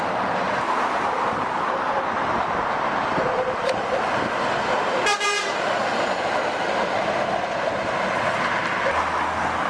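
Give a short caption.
Scania R500's V8 diesel through a straight-piped exhaust, a loud, steady note as the truck drives past.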